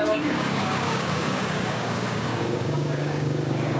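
Busy street ambience: indistinct voices and motor-vehicle traffic, with a steady low engine hum coming in near the end.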